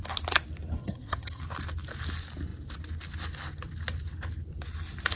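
A small plastic pouch crinkling as it is squeezed and tipped, with scattered light clicks of tiny toy pebbles dropping into a miniature pot.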